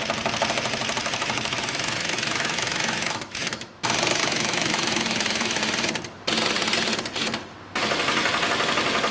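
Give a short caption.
Pneumatic impact wrench hammering on the tank turret ring's steel bolts in several long bursts with short pauses between them.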